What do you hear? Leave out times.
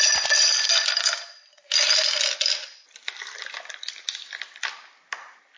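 Ice cubes dropped into a tall drinking glass, clattering and clinking against the glass in two loud bursts.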